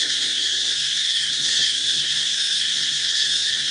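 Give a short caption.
Insect chorus: a steady, unbroken high-pitched buzz.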